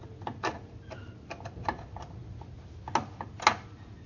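Sharp metal clicks and clinks as the number four connecting rod cap of a Ford 8N tractor engine is worked loose and pulled off the crankshaft journal. The clicks come irregularly, the loudest near the end.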